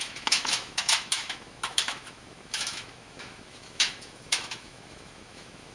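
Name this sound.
plastic bag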